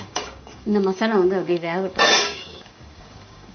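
A metal ladle scraping and clinking against a steel kadai while stirring thick masala, with a louder clatter about two seconds in.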